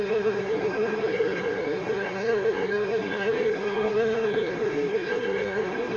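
Steady electrical hum: one even, unchanging tone over a faint background hiss, with a few faint short sounds about four seconds in.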